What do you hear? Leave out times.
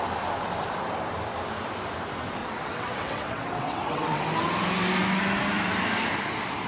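Crickets chirping steadily in one high, unbroken tone.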